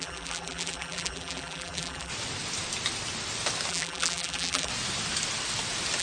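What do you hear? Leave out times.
Light rain hitting a window softly in a steady wash, with many separate drop ticks.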